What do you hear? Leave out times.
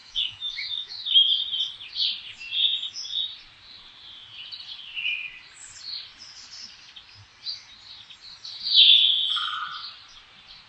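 Songbirds chirping and singing, a steady stream of short high notes and trills.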